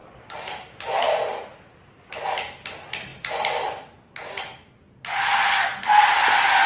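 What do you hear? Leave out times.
Small battery-powered electric motor and gearbox of a toy tipper truck whirring in about nine short bursts.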